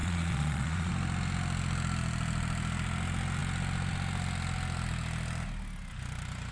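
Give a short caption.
John Deere 5045 tractor's three-cylinder diesel engine running under load as it pushes soil into a paddy bund.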